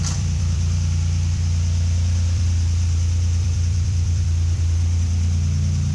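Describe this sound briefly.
Car engine idling steadily while it warms up after a cold start.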